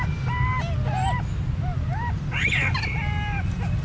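Monkeys calling: a string of short, high, rising-and-falling calls, several a second and sometimes overlapping, with one louder shriek about two-thirds of the way in, over a steady low rumble.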